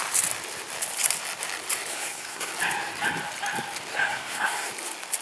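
A dog barking off and on in a quick run of short barks, about two or three a second, starting about halfway through.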